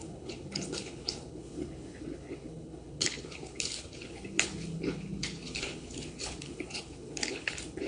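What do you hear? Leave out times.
Crispy fried chicken being pulled apart, bitten and chewed close to the microphone: a run of small, irregular crunches and crackles of the breading with chewing in between.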